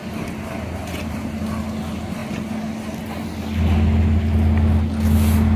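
An engine running at a steady idle close by, a low hum that gets louder about three and a half seconds in.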